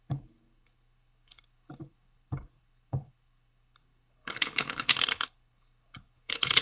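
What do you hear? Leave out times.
A deck of tarot cards being handled and shuffled. A few light clicks and taps come first.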